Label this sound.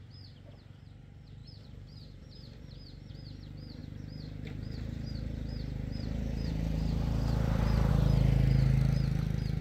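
motorbike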